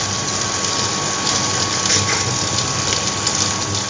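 Sliced onions and green chillies sizzling in hot oil in an aluminium pressure cooker, a steady crackling hiss, with one faint light tap about two seconds in.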